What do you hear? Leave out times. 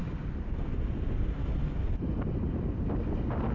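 Wind rushing over the microphone of a moving motorcycle, over a steady low rumble of the bike and road.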